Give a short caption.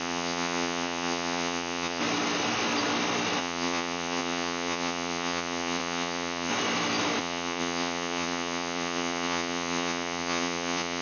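CTI-Cryogenics 9600 helium compressor for a cryopump running with a steady mechanical hum and hiss.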